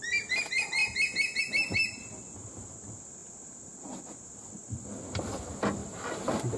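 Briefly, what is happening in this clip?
Steady high-pitched drone of insects.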